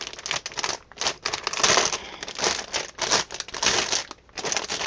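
Plastic anti-static bag crinkling in a run of irregular bursts as a motherboard is handled and pulled out of it.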